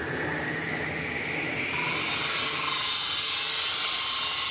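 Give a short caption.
Large belt-driven circular saw cutting extruded PVC pipe: a whine rising in pitch as the blade goes into the pipe.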